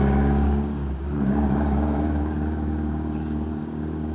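Subaru flat-four engine in a VW Super Beetle running steadily as the car drives away. The engine note breaks briefly about half a second in, then fades as the car moves off.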